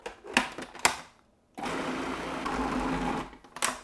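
A few sharp handling clicks, then a small countertop food processor runs steadily for about a second and a half, grinding lean ground beef with coconut oil into a sticky paste, and stops. Another click near the end.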